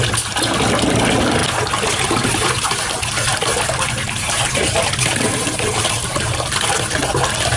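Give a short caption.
Tap water pouring in a steady stream from a pipe into a metal basin, splashing over a baby monkey held under it.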